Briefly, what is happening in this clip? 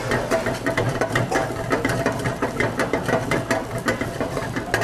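Metal ladle stirring and scraping in a pan of frying onion masala.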